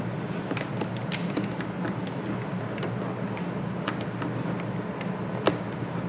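Light handling noise of hands working inside an HJC RPHA 70 motorcycle helmet: scattered soft plastic clicks and rustles as the intercom wiring and liner are tucked in, with one sharper click about five and a half seconds in, over a steady low hum.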